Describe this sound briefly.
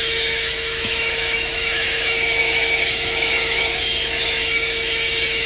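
Handheld 12-volt, 150-watt car vacuum cleaner running steadily with a constant whine as it sucks at a car floor mat.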